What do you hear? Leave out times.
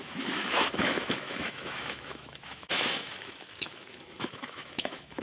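Hands rummaging in a nylon pack: fabric and webbing rustling with scattered sharp clicks.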